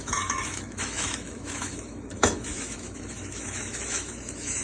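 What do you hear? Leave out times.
Kewpie mayonnaise squeeze bottle squirting onto chopped tuna in a stainless steel bowl, in several short hissy squirts.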